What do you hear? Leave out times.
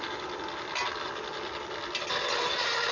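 RYOBI 40V brushless cordless earth auger with an 8-inch bit drilling into ground: the electric motor whirs steadily while the bit grinds and rattles through rocks and shells in uneven bursts, with sharp clicks now and then.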